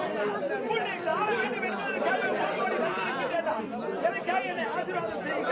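Several voices talking at once, overlapping one another without a break.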